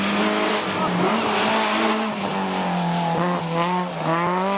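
Small hatchback rally car's engine held at high revs through a bend. Its pitch dips several times as the driver lifts off and shifts, then climbs again as it accelerates away.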